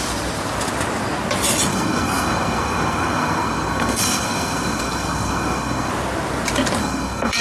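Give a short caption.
Chef's knife tapping and scraping on a wooden cutting board and clinking against bowls as diced tomato is moved into a bowl.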